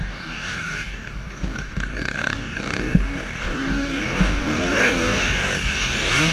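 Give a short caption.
KTM 300 SX two-stroke motocross engine heard from the rider's helmet camera, revving up and down as the throttle is worked.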